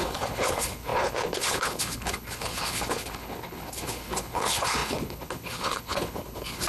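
Paper being handled: irregular rustling and crinkling in short bursts, with a few light clicks.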